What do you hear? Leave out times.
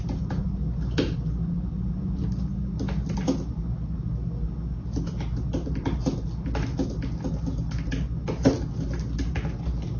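Typing on a computer keyboard: irregular runs of keystrokes with short pauses between them, over a low steady hum.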